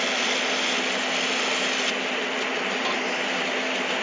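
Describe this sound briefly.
Steady, loud mechanical drone with a constant hum under a rushing hiss: a fire hose stream spraying water at full flow, with the engine-driven pump that feeds it.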